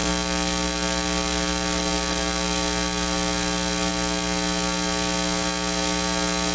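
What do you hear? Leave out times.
Steady electrical mains hum with a buzzy edge, made of many evenly spaced tones, on the audio track.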